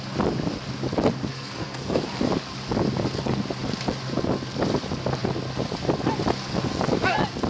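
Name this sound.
wind noise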